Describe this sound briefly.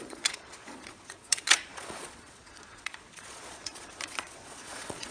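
Scattered light metallic clicks and taps of a thin metal motorcycle sprocket cover and its screws being handled and fitted against the engine casing, over soft handling noise.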